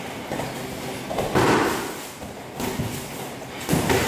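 Two loud, dull thumps with a noisy tail, one about one and a half seconds in and another near the end.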